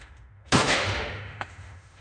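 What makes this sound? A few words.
pistol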